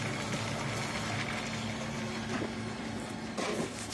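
Coal dust pellet press running with a steady low hum. A short, loud sound cuts in near the end.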